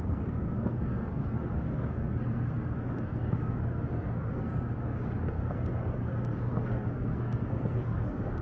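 Steady outdoor background rumble with a low hum, the kind of sound that distant traffic or machinery makes, and a few faint ticks scattered through it.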